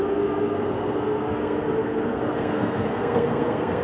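Running noise of a Tobu 9050 series electric train heard from inside the car while under way between stations: a steady rumble with a humming tone that rises slightly in pitch.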